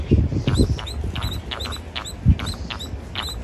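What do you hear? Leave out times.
White terns calling.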